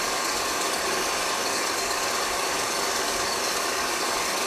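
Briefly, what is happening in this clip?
Steady engine noise of Detroit, Toledo & Ironton diesel locomotives moving slowly, even and unchanging throughout, with a strong hiss.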